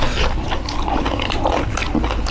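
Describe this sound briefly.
Close-miked eating: a man biting and chewing chicken curry and a raw green chilli.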